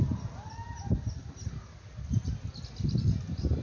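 Wind rumbling unevenly on the microphone outdoors, with a small bird repeating a short high chirp about three times a second, then chirping more irregularly in the second half. A couple of brief rising-and-falling calls sound around a second in.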